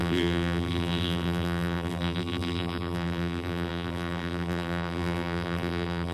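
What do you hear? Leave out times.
City street traffic heard from a moving vehicle: a steady low rumble of engines and tyres.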